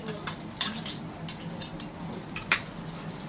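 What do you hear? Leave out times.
Metal spatula scraping and clinking on a hot steel teppanyaki griddle, over a steady sizzle of fat frying on the plate. There are a few sharp metal clacks.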